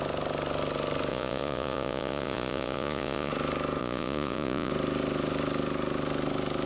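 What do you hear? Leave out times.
Kubota single-cylinder diesel engine on a two-wheel walking tractor running steadily under load as it pulls a loaded trailer through a muddy rice field.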